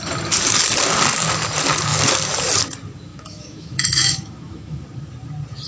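Metallic rattling and clinking at a wire rabbit cage: a long rattle of about two and a half seconds, then a short one about a second later.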